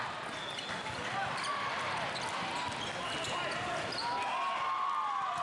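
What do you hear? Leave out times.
Indoor volleyball rally in a big echoing hall: the hum of many voices, sneakers squeaking on the sport-court floor, and the ball being struck.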